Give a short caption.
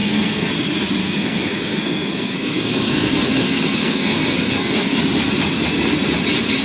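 Freight train of covered hopper cars rolling past at close range.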